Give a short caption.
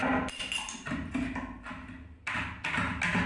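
A hammer tapping a screwdriver against the plastic nut that holds a toilet cistern's fitting, chipping and knocking it round to loosen it. The taps come in irregular runs of quick knocks with short pauses.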